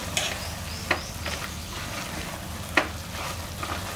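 A spoon stirring goat intestine pieces and chilli powder frying in a pressure cooker pot: a steady sizzle with several sharp clicks and scrapes of the spoon against the pot.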